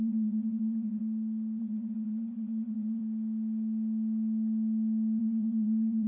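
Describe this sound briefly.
Frosted quartz crystal singing bowl tuned to A ringing on after being played: one pure, steady low tone with faint higher overtones, its level slowly swelling and dipping.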